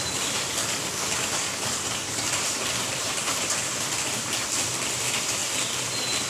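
Steady rain falling, a continuous patter of drops on hard surfaces.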